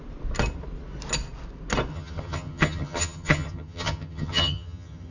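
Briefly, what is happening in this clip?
Steel transfer-case parts (a bearing, shift collar and gears) being handled and set down.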